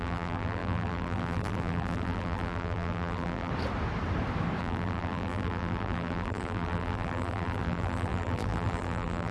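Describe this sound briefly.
Steady, loud outdoor rumble of road traffic, with a few sharp knocks.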